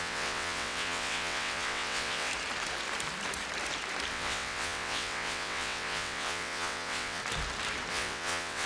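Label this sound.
audience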